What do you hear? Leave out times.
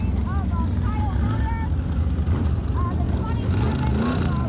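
Several supermodified race car engines running, a loud steady low rumble.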